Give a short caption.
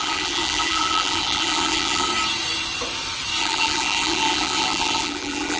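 Small electric angle grinder running, its disc grinding against steel plate with a steady whine over the rasp of the disc on the metal.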